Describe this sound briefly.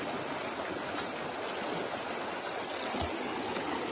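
Creek water running steadily, mixed with the slosh and pour of a grass sluice mat being rinsed and lifted over a plastic basin of water: the gold-bearing concentrate is being washed out of the mat.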